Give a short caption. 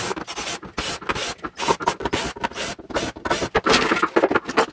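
Plastic fan parts and loose screws being handled and taken apart on a tabletop: a busy run of irregular clattering, knocking and scraping.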